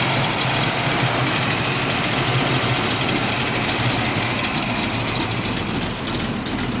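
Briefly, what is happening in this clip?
Small-block Chevy 350 V8 with a Comp XE268H cam idling steadily at about 1000 rpm, running through Hooker headers and a Pypes 2½-inch stainless exhaust with X-pipe and RacePro mufflers.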